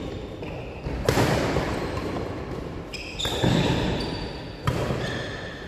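Badminton rackets striking a shuttlecock in a rally, four sharp hits about a second and a half apart, each echoing in a large hall.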